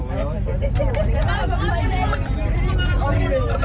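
Overlapping chatter of several young people inside a bus, over the steady low rumble of the bus's engine and road noise.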